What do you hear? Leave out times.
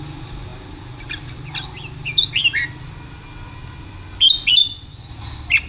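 Caged red-whiskered bulbuls calling and singing in short, repeated chirps and whistled phrases.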